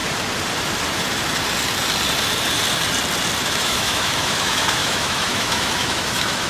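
Hornby Dublo three-rail model train running past, a steady whirring of its electric motor and wheels on the track that grows louder about one and a half seconds in. A sharp click near the end.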